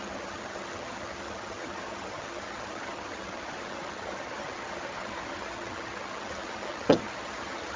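Steady rushing of the river, an even noise throughout. About six and a half seconds in, a single sharp knock stands out as the loudest sound.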